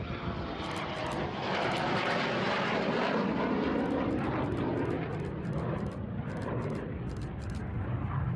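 Eurofighter Typhoon's twin EJ200 turbofan engines: a loud, steady jet roar as the fighter flies past in a display, easing slightly near the end.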